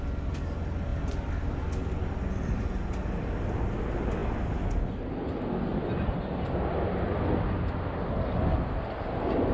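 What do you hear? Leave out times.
Wind buffeting the microphone on an open flight deck, with indistinct chatter of people nearby.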